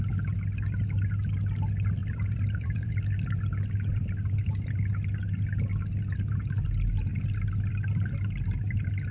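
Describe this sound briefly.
Water trickling and splashing in a garden fish pond, getting louder.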